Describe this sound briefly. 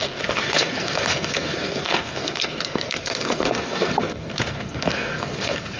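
Broccoli being cut by hand.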